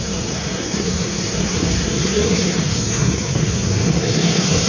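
An engine running steadily, growing gradually louder toward the end, over a steady hiss.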